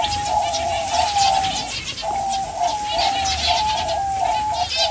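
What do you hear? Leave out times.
Aviary doves cooing in runs of short, low, repeated notes.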